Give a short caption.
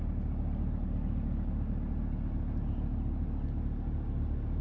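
A steady, loud low machine hum with a constant pitch that does not change.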